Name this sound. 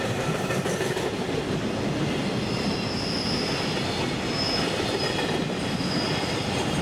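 freight train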